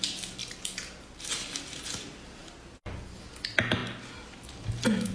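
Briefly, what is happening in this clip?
Dry bamboo-leaf wrapper of a zongzi crackling and rustling as it is peeled off by hand, in a few short bursts. After an abrupt cut come several sharp clicks and a sticky squish as chopsticks pull at the sticky rice.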